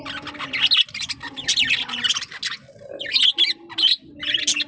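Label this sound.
budgerigar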